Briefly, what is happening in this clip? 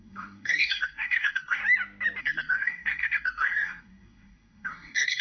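Cockatiel singing.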